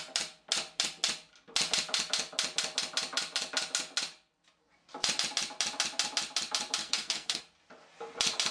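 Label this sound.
nail gun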